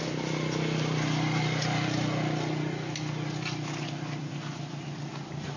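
An engine running steadily with a low hum, growing louder about one and a half seconds in and then easing off, with a few sharp clicks over it.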